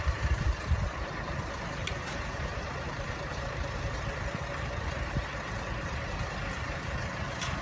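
Heavy truck engine running steadily at low revs, with uneven low thumps in the first second and a few short, sharp clicks about two seconds in and again near the end.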